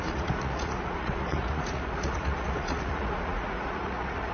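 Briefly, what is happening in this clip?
Typing on a computer keyboard: irregular keystroke clicks in uneven runs, over a steady background hiss.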